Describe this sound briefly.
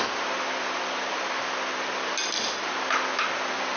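Scattered clinks and clatter of hand tools and small metal parts against an aluminium automatic-transmission case during teardown.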